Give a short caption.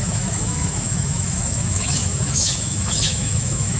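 Birds chirping in short clusters.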